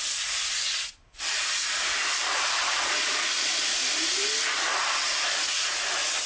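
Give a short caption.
Compressed-air blow gun on a shop air hose blowing dust out of a desktop computer case.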